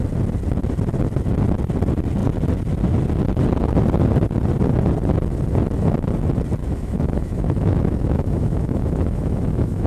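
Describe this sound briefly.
Steady low rumble of a widebody twin-jet airliner's engines as it lands, with gusty wind buffeting the microphone.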